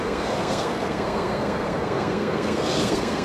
Boulogne-sur-Mer, wind generators - BsM, wind generators
Large wind generators in the harbour of Boulogne-sur-Mer. Zoom H2.
April 2009